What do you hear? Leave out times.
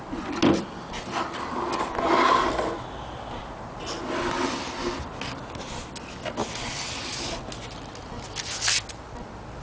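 Small wooden drawer being handled: scattered rubbing and sliding noises with a few sharp knocks.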